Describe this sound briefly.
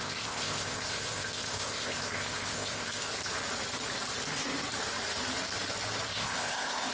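Coconut-milk chicken curry simmering in a steel pan: a steady crackly bubbling with scattered small pops.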